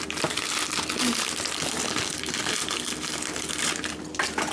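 Plastic biscuit packet crinkling as it is handled and biscuits are pulled out of it: a dense run of crackles and rustles that dies down near the end.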